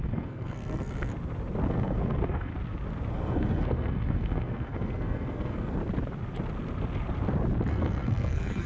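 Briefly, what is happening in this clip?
Loud, steady buffeting of the airflow on the microphone of a harness-mounted GoPro during paraglider flight: a deep rumble of wind noise, swelling and easing a little.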